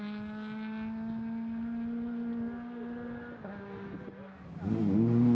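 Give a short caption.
Peugeot 208 rally car's engine revving hard and changing gear, its pitch climbing steeply and dropping sharply again and again, with tyre noise on a wet road. The sound breaks off abruptly a few times where one pass cuts to the next.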